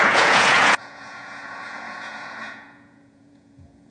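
Audience applause at the end of a choir piece, loud for about a second and then cut off abruptly, leaving a faint trace that fades out before three seconds in.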